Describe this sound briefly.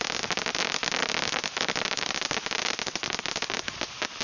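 Zeus Orion Fountain, a ground fountain firework, burning with a steady rushing hiss of sparks and dense crackling.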